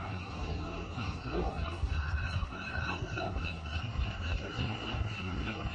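Birds calling in many short chirps, with a rapid run of repeated notes in the middle, over a low rumble.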